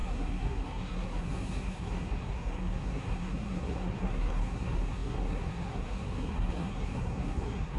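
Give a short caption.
Steady road and wind noise heard from a vehicle moving at highway speed, a continuous rumble heaviest in the low end.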